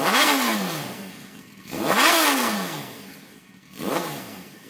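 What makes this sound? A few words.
motorcycle engine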